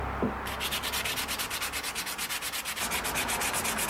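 Wooden handle sanded by hand in quick, even back-and-forth strokes, a soft rasping that starts just under a second in and stops just before the end, after a light knock.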